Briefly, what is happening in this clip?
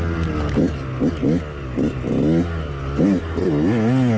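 Off-road dirt bike engine being ridden hard, revving up and down with the throttle so its pitch keeps rising and falling.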